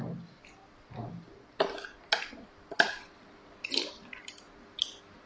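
Wet chewing and slurping of spoonfuls of star apple (caimito) in milk, with a run of short sharp mouth clicks and smacks about one and a half to three seconds in.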